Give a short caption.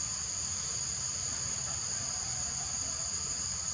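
Steady, shrill drone of forest insects in two high pitches, over a low background rumble.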